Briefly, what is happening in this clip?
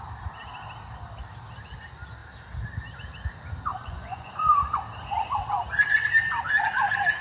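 Butcherbirds calling among a dawn chorus.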